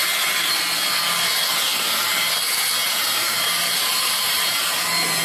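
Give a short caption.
DeWalt DW849 rotary buffer/polisher running steadily, its pad working over car paint: a continuous whir with faint steady whine tones. By the owner's account this buffer has a bearing noise.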